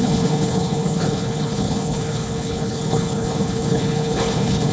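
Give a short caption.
Steady low rumble of idling police vehicles, with a faint constant hum tone running under it.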